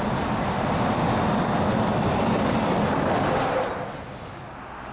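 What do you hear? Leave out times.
Semi-trucks and cars passing by one after another, diesel engines and tyre noise swelling and fading with each pass.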